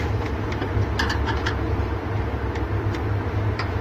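A few light clicks and scrapes of a small metal clip being worked onto the defrost heater under a refrigerator's evaporator coils, over a steady low hum.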